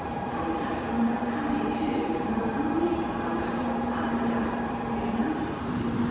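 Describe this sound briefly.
700 series Rail Star Shinkansen train standing at the platform with its onboard equipment running.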